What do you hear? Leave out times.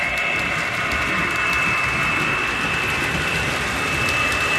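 Model trains running on a layout: a steady whir of small electric locomotive motors and wheels rolling on track, with a thin high whine that swells and fades.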